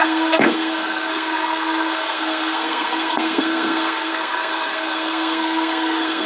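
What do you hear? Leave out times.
A steady motor hum, with one constant low tone and a light hiss, holding even throughout.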